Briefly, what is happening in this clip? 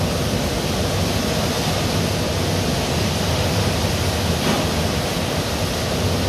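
Steady, loud machinery and ventilation noise on a hog-processing line, with a few faint clicks and knocks.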